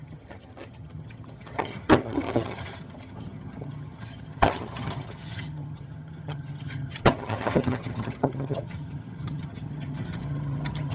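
A shovel scooping loose earth from a heap and tossing it into an open grave, three times about two and a half seconds apart: each a sharp knock or scrape of the blade, followed by a short rattle of scattering soil.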